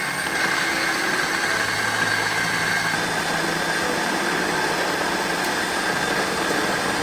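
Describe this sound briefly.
Panasonic countertop blender motor running at a steady speed, blades grinding a jar of shredded herbs into a yellow paste.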